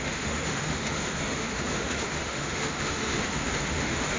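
Steady rain during a storm: an even, unbroken hiss.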